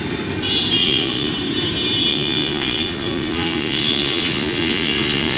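Garlic chops deep-frying in a large wok of hot oil under a steady low rumble, with a few light metal clinks from a slotted steel spatula lifting fried pieces onto the wire draining basket. A thin high whine sounds on and off.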